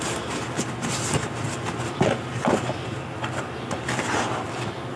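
Tactical knee and elbow pads being handled and laid down: soft fabric rustling with two short knocks about half a second apart, a little past the middle.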